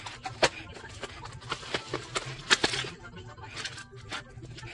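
Handling noise from Dyson Airwrap attachments and their storage case: irregular clicks, taps and knocks of hard plastic parts being moved, over a low steady hum.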